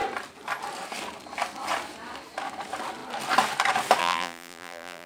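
Hard plastic parts of a toy L96 sniper rifle being handled, making irregular clicks, knocks and clatter. The clatter is loudest just after the start and again around three and a half seconds in.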